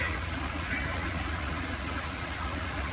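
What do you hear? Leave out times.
A man's stifled yawn.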